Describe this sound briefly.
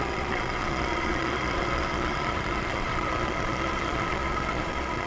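Yamaha DragStar Classic's V-twin engine running steadily at cruise, its note holding an even pitch, under a steady rush of wind and road noise.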